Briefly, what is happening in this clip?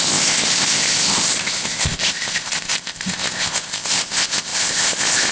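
Dry corn leaves and husks, dried out by drought, crackling and rustling in irregular bursts.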